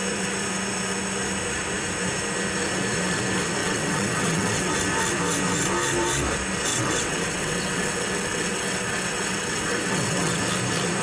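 Vertical milling machine running, its end mill skimming the face of a horn-block on a model locomotive frame: a steady motor whine with a light, even cutting rasp.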